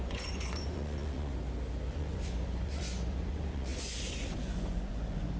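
Semi truck's diesel engine idling steadily with a low hum, with a few short hisses around the middle.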